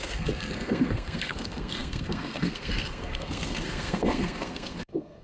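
Wind on the microphone and choppy water lapping around a plastic kayak, with a few sharp knocks. Near the end it drops much quieter.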